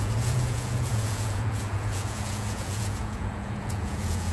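Gas grill running with a whole striped bass on the grate: a steady low rumble with an even hiss over it.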